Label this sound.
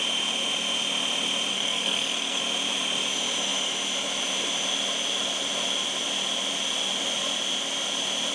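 blender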